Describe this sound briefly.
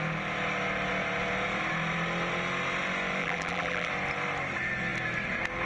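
Dirt-track crate modified's crate V8 engine running hard under race load, heard from inside the cockpit.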